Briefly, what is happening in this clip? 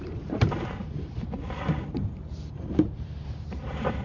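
Sewer inspection camera's push cable being pulled back out of a drain line and handled at the reel, giving irregular clicks and knocks throughout over a low steady hum.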